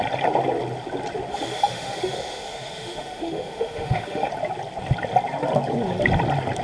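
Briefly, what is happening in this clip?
Muffled underwater noise heard through a GoPro's waterproof housing: a steady gurgling of water and bubbles from the diver's scuba breathing.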